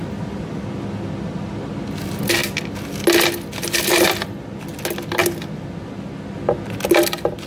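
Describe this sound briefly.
Ice cubes dropping and clattering into a blender jar.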